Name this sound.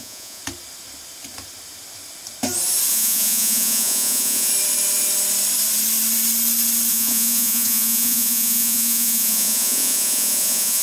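table saw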